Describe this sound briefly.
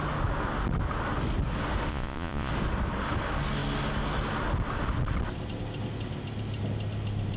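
Home-built car with an old Cessna airplane fuselage for a body, driving: engine, road and wind noise.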